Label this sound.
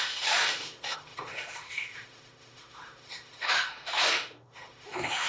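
card pack wrapper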